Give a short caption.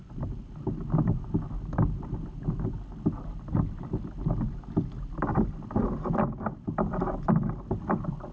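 Wind buffeting the microphone over water moving against a kayak hull.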